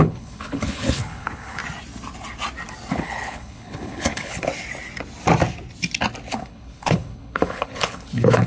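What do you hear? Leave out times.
Handling noise from a camcorder and its packaging: scattered clicks, knocks and rubbing as the camera is moved about and set down among plastic wrap and cardboard.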